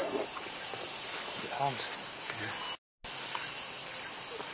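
Steady high-pitched drone of tropical forest insects, with faint voices underneath. The sound cuts out completely for a moment about three seconds in.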